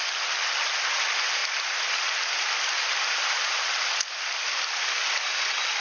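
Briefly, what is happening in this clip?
Shallow mountain stream rushing over a cobble bed.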